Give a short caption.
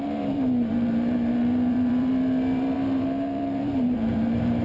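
Ferrari F430's V8 engine heard from inside the cabin, driven hard on a race track.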